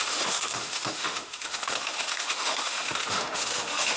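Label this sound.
car crusher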